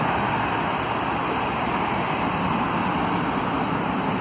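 Steady, even outdoor rushing noise with no separate events or voices.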